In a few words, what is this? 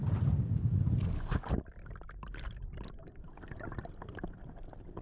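underwater water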